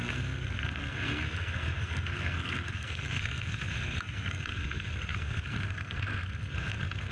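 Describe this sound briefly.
Dirt-track race truck's engine running hard, heard from its own onboard camera, its pitch climbing and dropping again and again as it accelerates down the straights and lifts for the turns. Under it is a steady rush of wind and road noise.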